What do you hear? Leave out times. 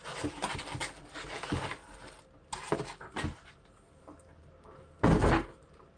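Styrofoam packing and packaging being handled and pulled out of a box.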